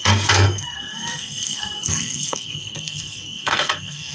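Hands handling cut rounds of dough on a marble counter: two short knocks about half a second in, then quiet with a faint steady high tone, and a few light clicks near the end.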